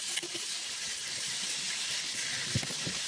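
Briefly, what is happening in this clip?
Food preparation by hand: a few scattered soft knocks and taps as onion, garlic and seasonings are handled and added to a wooden bowl, over a faint steady high hiss.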